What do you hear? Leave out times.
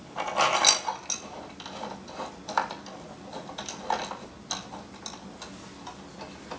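Small metallic clicks and clinks as an LED pod light and its metal mounting bracket are handled and fitted together.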